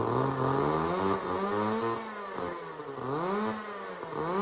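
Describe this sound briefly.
Tether car's small two-stroke glow engine running and being revved.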